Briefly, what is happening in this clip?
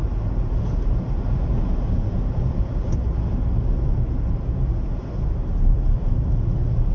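Road and engine noise inside a moving car's cabin: a steady deep rumble.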